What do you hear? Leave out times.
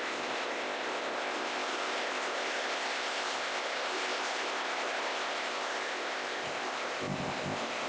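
Sea surf breaking and washing in among rocks and boulders: a continuous rush of water.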